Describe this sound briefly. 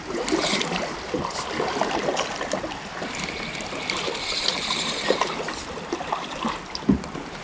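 Creek ambience.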